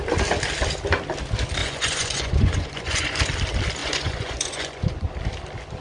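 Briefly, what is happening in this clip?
Unpacking handling noise: a plastic bag of small hardware parts crinkling, with the parts and the rack's plastic and metal pieces clicking and knocking against each other and the cardboard box.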